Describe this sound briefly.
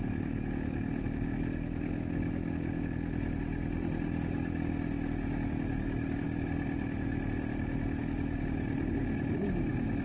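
Motorcycle engines idling in a group of parked bikes.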